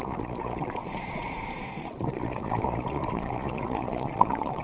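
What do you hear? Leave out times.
A scuba diver breathing through a regulator, heard underwater.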